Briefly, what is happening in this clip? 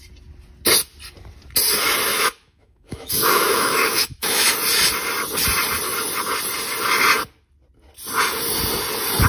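Aerosol can of de-icer spraying in bursts into a plastic car airbox, onto its cold-start flap.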